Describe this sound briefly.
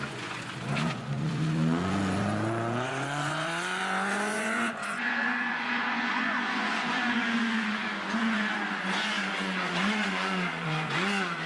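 Rally cars' engines revving hard as they go by one after another, including a Renault Clio and a Ford Fiesta: the pitch climbs, drops sharply at each gear change and climbs again, with deep dips as they brake and slow for corners.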